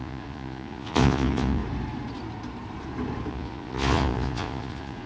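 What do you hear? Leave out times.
Mack front-loader garbage truck idling steadily.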